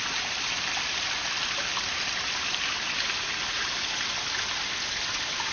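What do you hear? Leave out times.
Stream water running steadily down a stepped rock ledge and splashing into a shallow pool: an even, hissing patter of falling water.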